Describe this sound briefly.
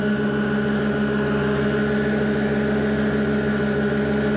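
Engine of a New Holland front-deck riding mower running at a steady speed while mowing grass, one unchanging drone.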